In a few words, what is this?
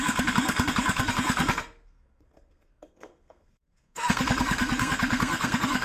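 engine cranking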